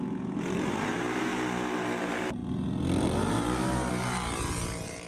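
Two ATV engines revving hard at full throttle as they race off the line on dirt, the pitch climbing then falling away near the end as they pull off.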